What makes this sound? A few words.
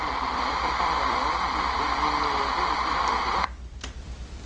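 radio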